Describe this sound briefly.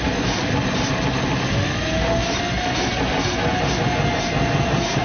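Handheld electric drum drain auger: a few knocks.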